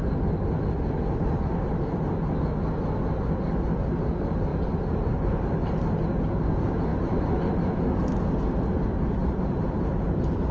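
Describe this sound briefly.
Fishing boat's engine running steadily with a low rumble.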